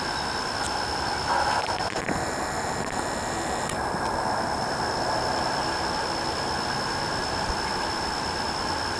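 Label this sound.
camera handling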